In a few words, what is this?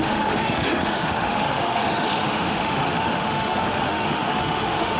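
workshop machinery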